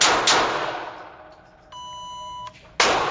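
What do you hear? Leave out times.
A shot timer beeps to start.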